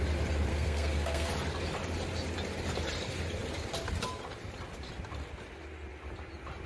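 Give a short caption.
Case IH Steiger articulated four-wheel-drive tractor's diesel engine working under load while pulling a 12-bottom moldboard plow, a steady low drone.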